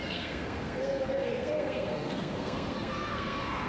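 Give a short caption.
Birds calling outdoors over a steady background hiss.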